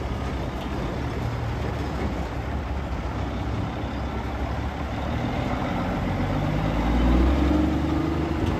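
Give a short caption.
Diesel semi-truck engines pulling away and accelerating, the engine note climbing and dropping as the drivers shift through the gears.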